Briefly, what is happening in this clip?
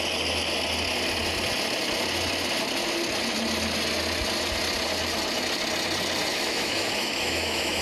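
Scale RC model IFA truck running as it crawls up a dirt slope: a steady engine drone that does not let up.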